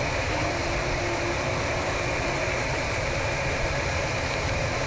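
EmBlaser 3W diode laser engraver running a raster engraving job: a steady mechanical whir and hiss from the machine as the laser head moves across the work, with a faint steady tone that comes in about a second in and fades about three seconds in. The sound cuts off suddenly near the end.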